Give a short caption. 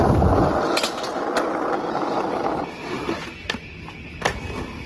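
Skateboard wheels rolling over rough asphalt, with a scatter of sharp clacks from boards popping and landing.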